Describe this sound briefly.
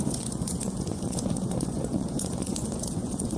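Wood campfire burning with tall flames.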